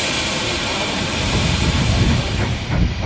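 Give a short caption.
BR Standard Class 5MT 4-6-0 steam locomotive standing in steam, hissing steadily as steam escapes by its cylinders.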